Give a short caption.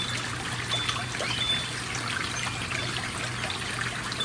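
Water trickling and splashing steadily.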